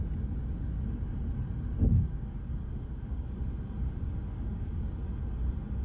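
Ford Transit van engine idling with a steady low rumble, heard from inside the cab, with one brief louder low bump a little under two seconds in.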